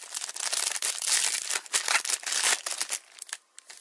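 Foil booster pack of trading cards being torn open and crinkled by hand: dense crackling of foil, loud for about three and a half seconds, then dying down before one last short crinkle near the end.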